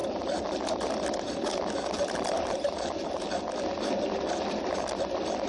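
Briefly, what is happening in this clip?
Mountain bike descending a dirt trail, heard from a camera mounted on the bike: a steady rushing of tyres and air, with frequent sharp rattling clicks from the bike jolting over bumps.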